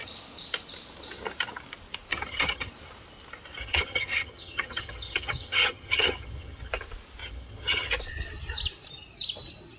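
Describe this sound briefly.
Bamboo being worked with a machete and split into strips: irregular sharp knocks, cracks and snaps.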